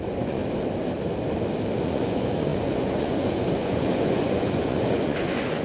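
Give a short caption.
Wind rushing over a Contour HD helmet camera's microphone on a road-bike descent, growing louder as speed builds.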